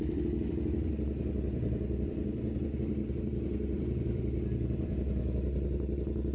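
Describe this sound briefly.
Yamaha MT-07's parallel-twin engine running at a steady idle through an Austin Racing aftermarket exhaust.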